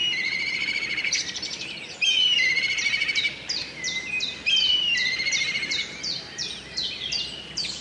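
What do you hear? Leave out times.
Black kites calling.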